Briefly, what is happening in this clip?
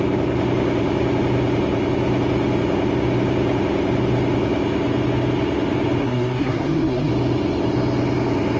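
Daewoo DWD-FT1013 front-loading washing machine spinning with an unbalanced load: a steady motor and drum hum.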